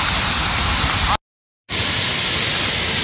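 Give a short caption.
Steady outdoor rushing noise, like wind or flowing water, with no voices.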